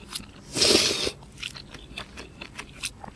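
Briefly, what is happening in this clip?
Close-up mouth sounds of a person eating baked mussels: wet chewing and small clicks and smacks.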